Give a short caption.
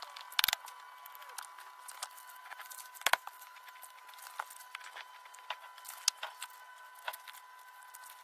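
Scattered knocks, clicks and scrapes of debris being pulled out and set down by hand in a freshly sawn opening in a concrete foundation wall.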